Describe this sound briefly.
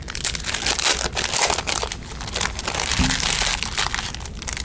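Foil trading-card pack wrappers being torn open and crinkled, with cards being handled and sorted in between. There are irregular crackles and rustles throughout, with sharper tearing strokes scattered among them.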